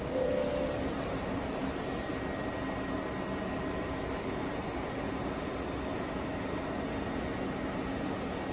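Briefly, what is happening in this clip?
New York City subway train running through the station, with steady wheel and rail noise and some squeal.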